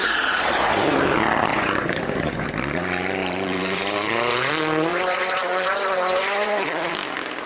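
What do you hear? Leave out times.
A rally car passing at speed on a snow-covered stage.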